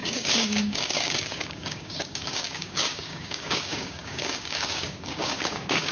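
Pleated paper air fryer liner being handled and opened out, crinkling and rustling in irregular crackles.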